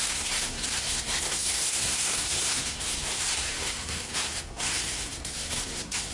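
Aluminium foil crinkling and crackling as it is wrapped and pressed tightly around a piece of meat.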